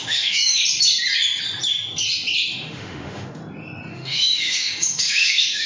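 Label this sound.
bird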